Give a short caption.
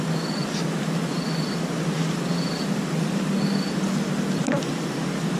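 An insect chirping in the background.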